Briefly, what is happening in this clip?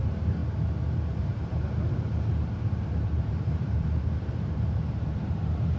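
Lake passenger ferry's engine running with a steady, loud, deep rumble, heard from on deck while under way.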